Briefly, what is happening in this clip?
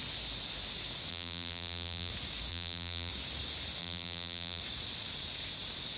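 A chorus of summer cicadas buzzing in a loud, steady, high-pitched shrill.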